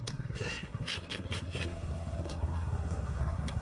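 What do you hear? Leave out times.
Eating sounds: lips sucking at a piece of fish and the fish being picked apart by hand.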